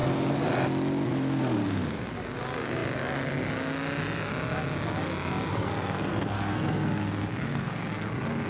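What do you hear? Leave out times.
Lifted mud-bogging pickup trucks' engines revving hard in a mud pit, the pitch rising and falling over and over as the trucks spin their tyres through the mud.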